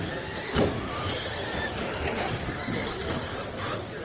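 Electric radio-controlled stock-class trucks racing on an indoor carpet track: motor whines rising and falling over a steady mix of running noise, with one loud thump about a second in.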